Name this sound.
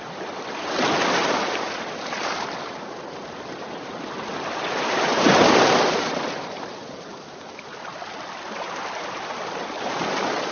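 ocean waves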